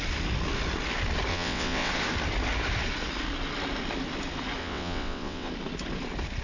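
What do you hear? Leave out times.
Wind buffeting a camera microphone on a moving mountain bike, over the rumble of tyres on a dirt trail, with scattered clicks and knocks from the bike over bumps.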